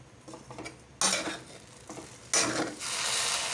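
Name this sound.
frying pan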